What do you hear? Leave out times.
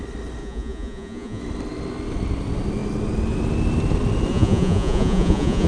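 Triumph Tiger 800's three-cylinder engine running under way, with wind noise.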